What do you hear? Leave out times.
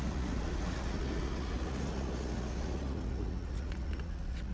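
Sherp amphibious ATV's engine running steadily, heard from inside the cab as a loud, even drone.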